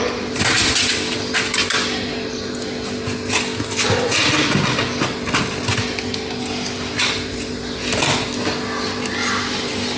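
Cats moving about in a cardboard box: scattered knocks, scratches and rustles on the cardboard and the bag lining it, over a steady low hum.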